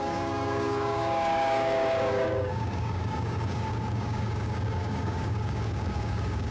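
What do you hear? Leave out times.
Grade crossing bell ringing steadily as a Union Pacific freight train approaches.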